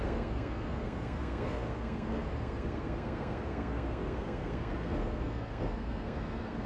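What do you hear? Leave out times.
Vehicle in motion: a loud, steady rumble with scattered short clicks and knocks.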